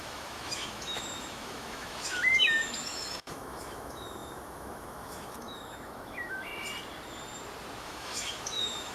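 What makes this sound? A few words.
wood thrush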